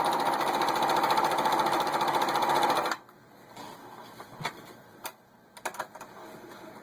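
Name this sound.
sewing machine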